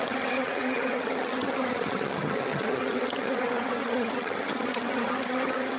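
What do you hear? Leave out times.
Honeybees (Apis mellifera) buzzing in a steady, many-toned hum around an opened, smoked hive, with a few brief knocks.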